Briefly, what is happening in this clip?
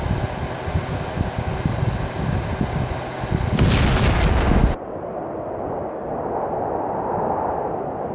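Film soundtrack of explosion-like blasts.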